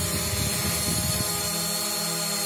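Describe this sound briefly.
DJI Mavic quadcopter's propellers buzzing loudly while it hovers close by, a steady whine of several tones wavering slightly in pitch.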